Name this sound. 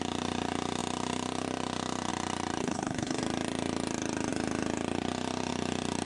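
ATV engine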